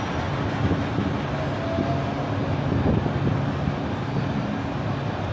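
Steady, distant vehicle and engine rumble.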